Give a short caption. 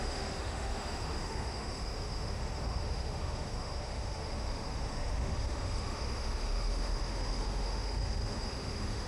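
Small electric RC helicopter (WLtoys V913) running with its main rotor spinning.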